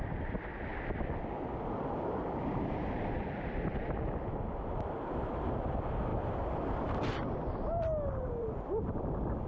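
Whitewater rapids rushing loudly around a kayak, with water and wind buffeting the camera microphone. There is a sharp knock about seven seconds in and a short falling tone about a second later.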